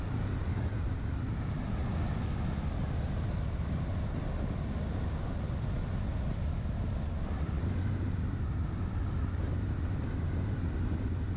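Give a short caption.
Motor launch's engines running steadily under way, a constant low drone with an even rushing noise over it.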